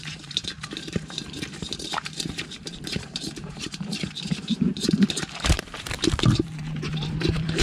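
Hand squelching and splashing in a soap-foamed, mud-filled hole: a dense, irregular run of wet clicks and slaps.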